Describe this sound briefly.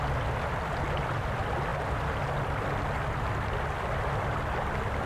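Shallow river water flowing over a rocky bed: a steady, even rush of water with a low rumble underneath.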